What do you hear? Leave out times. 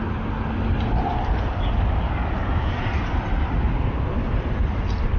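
Street traffic going by on the adjacent road, over a steady low rumble of wind and the moving bike on the microphone.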